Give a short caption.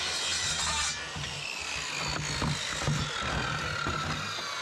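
Corded circular saw cutting through frozen moose ribs, the blade grinding through meat and bone.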